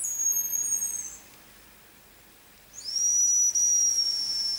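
Hazel grouse whistle decoy blown twice: two long, thin, very high whistles, the first about a second and a half long, the second about two seconds, steady and falling slightly in pitch at the end.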